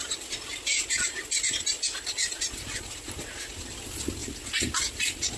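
Dry, scratchy clicks at a black-crowned night heron's stick nest, in two quick runs: one about half a second in, the other near the end.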